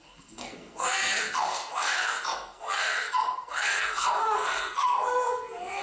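Newborn baby crying its first cries just after birth: about five short wailing cries in a row, starting about half a second in.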